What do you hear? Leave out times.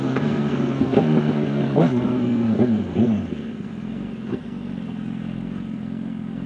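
Yamaha R1's inline-four engine slowing down, its note falling steeply with a few brief rises.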